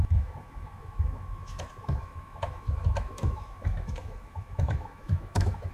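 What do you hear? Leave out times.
Computer keyboard keystrokes: slow, irregular single key presses with pauses between them.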